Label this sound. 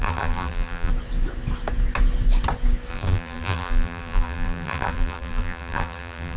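computer mouse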